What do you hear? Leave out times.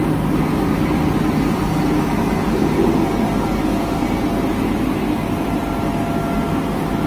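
Napkin paper slitting and cutting machine running.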